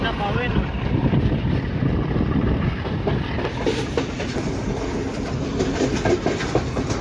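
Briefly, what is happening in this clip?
A passenger train running along the rails, heard from a carriage window: a steady rumble.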